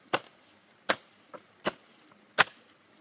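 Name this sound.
hoe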